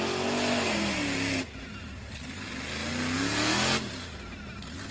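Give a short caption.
Mud truck engine revving as it drives through a mud bog.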